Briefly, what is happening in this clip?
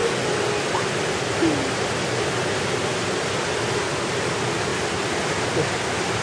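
A steady rush of running water, with faint voices in the background.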